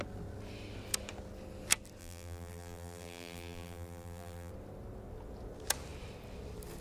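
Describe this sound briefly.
A motor runs with a steady low hum, with four sharp clicks spread through it.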